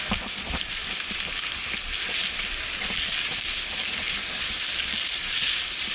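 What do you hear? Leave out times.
Bicycle riding down a forest dirt trail: a steady hiss of tyres rolling on the wet dirt and rushing air, with low knocks and rattles as the bike goes over bumps.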